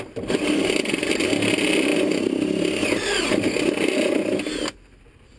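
Cordless drill running with a stepped cone bit, cutting a hole: a steady whir that stops abruptly about four and a half seconds in.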